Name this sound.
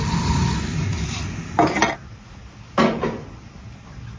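pouring water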